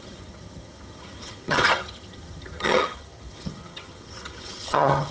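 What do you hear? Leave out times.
Small objects handled on a table: a few short knocks and clicks.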